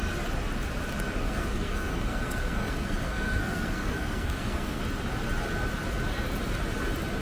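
Outdoor city background noise: a steady low rumble that wavers in loudness, with a faint steady high whine running through it.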